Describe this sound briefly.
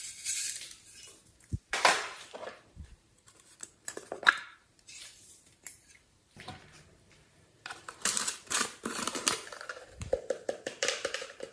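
Plastic toy containers being handled and opened, with clicks, knocks and scrapes against a glass bowl; short irregular clusters of clinks and rustles separated by quiet gaps.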